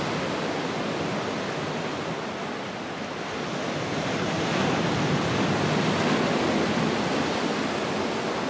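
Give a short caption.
Sea surf breaking and washing up a beach.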